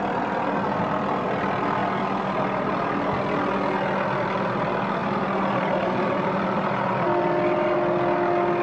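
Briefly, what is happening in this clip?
Wind buffeting the microphone over the rush of a boat moving at sea.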